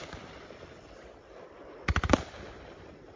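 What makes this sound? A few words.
fireworks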